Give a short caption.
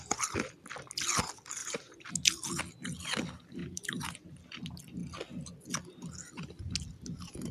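Dry freezer frost being chewed close to the microphone: crisp, dense crunching.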